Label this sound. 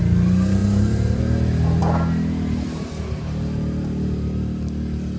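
engine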